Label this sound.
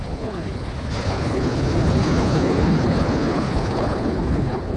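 ocean surf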